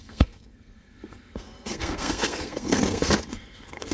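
A ribbed rubber mat being handled and shifted against the car's interior, rustling and scraping irregularly from about halfway through, after a single click near the start.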